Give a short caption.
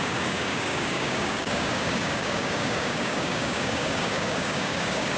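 Hogenakkal Falls on the Kaveri River in high, fast flow: loud, steady rushing of water pouring over the rocks.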